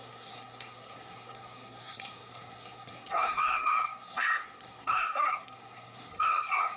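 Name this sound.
dog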